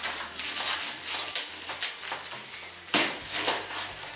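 Black plastic wrapping crinkling and rustling as it is handled and pulled from a long cardboard parcel, with the box scraping and knocking. A few louder sharp crackles come about three and three and a half seconds in.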